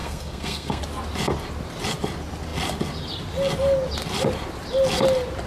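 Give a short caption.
A dog whimpering in short, repeated high whines, in groups, over a run of sharp clicks and knocks.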